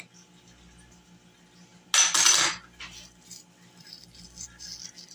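Whole dried thyme shaken out of a spice jar into a palm, a short loud rush a little over one and a half seconds in, then faint crackly rustling as the coarse dry leaves are crushed between the fingers.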